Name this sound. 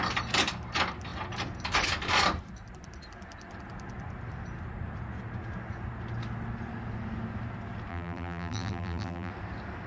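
strap chain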